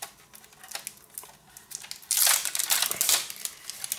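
Protective plastic film being peeled off a router's top panel: a few light handling clicks, then a loud crackle of plastic lasting about a second, starting a little past halfway.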